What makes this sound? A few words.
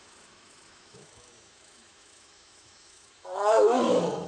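tiger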